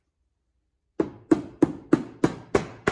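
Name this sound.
mallet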